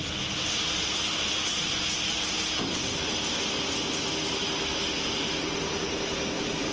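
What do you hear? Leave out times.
Horizontal metal-cutting band saw running steadily, its motor humming and the blade cutting a steel bar with a high hiss.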